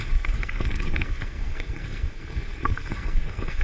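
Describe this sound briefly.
Mountain bike rolling over a dirt singletrack: tyre noise and the bike rattling, with many short clicks and knocks as it goes over bumps, over a low wind rumble on the microphone.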